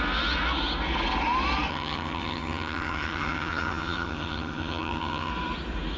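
Large outdoor crowd murmuring and chatting, many voices overlapping into one another, over a steady low rumble.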